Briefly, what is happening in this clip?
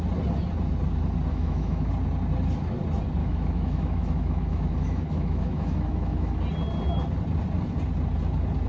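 Mercedes-Benz O405NH city bus heard from inside while under way: its engine and ZF automatic drivetrain run at a steady pace as a low drone.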